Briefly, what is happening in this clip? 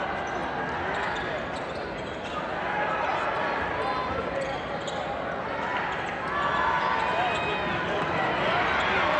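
Basketball game in a large gym: steady crowd chatter, a ball being dribbled on the hardwood court, and many short high sneaker squeaks.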